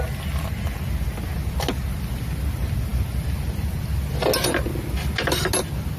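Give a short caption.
Scattered clinks and clatter from a metal camping pot and its lid being handled.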